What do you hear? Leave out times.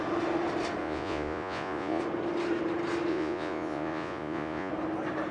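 Boeing 747-400's four jet engines running as the airliner rolls out on the runway after landing: a steady noise with a constant hum underneath.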